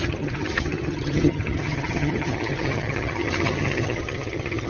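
A tractor engine running steadily in the background, a continuous low mechanical drone, with one short knock about a second in.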